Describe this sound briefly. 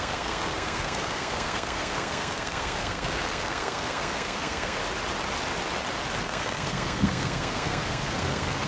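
Heavy rain falling steadily on broad banana and palm leaves, a dense even hiss. A few low rumbles rise out of it.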